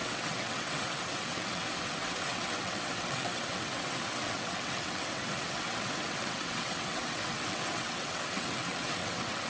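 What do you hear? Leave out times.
Mountain waterfall plunging into a rock pool: a steady, unbroken rush of falling water.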